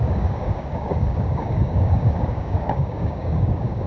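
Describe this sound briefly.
Hurricane eyewall winds blowing hard and gusting, buffeting the microphone with heavy low rumbles over a steady rushing noise.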